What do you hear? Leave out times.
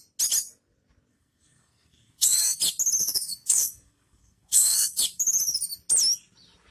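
Orange-headed thrush (anis merah) singing.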